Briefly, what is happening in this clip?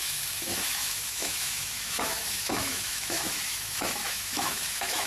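Rice and carrots being stir-fried in a pan.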